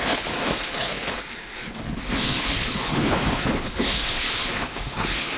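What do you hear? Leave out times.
Fabric and bags rustling as bedding is stuffed into a sack and packed away, with scattered knocks on a wooden floor.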